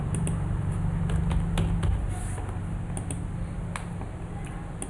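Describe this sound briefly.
Typing on a computer keyboard: irregular short runs of keystroke clicks over a steady low hum.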